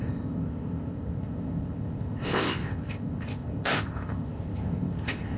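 Small handling noises from paper planner and sticker-sheet work: a brief rustle about two seconds in, then a sharp click about three and a half seconds in, with a few faint ticks.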